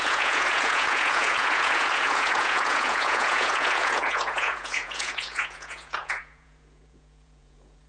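Audience applauding: dense clapping that thins to scattered claps about four and a half seconds in and stops about a second and a half later.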